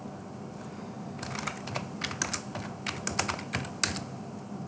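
Computer keyboard typing: a quick run of keystrokes starting about one and a half seconds in and lasting some two and a half seconds.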